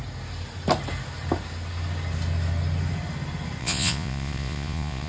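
Steel idli-stand plate clinking against a stainless steel serving plate as it is turned over onto it and lifted off: light clicks about a second in and a brighter metal clink about four seconds in. A steady low hum runs underneath.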